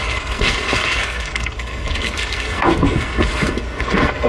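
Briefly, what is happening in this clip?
Cloth being handled and rustled.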